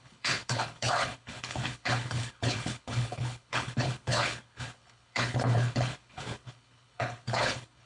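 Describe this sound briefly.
Metal spoon scraping and clattering against an aluminium wok as onions, garlic and spices are stirred while frying, with sizzling.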